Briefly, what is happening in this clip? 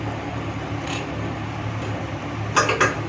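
Metal kitchen utensils clinking.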